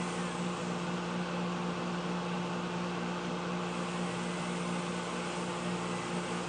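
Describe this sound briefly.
Paint-spraying equipment running.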